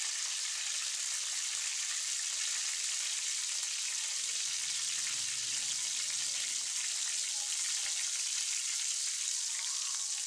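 Minced garlic sizzling steadily in hot cooking oil in a wok over a low flame, being fried until golden and fragrant.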